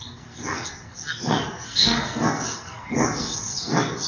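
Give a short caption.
Black songbirds (pássaros-pretos) calling.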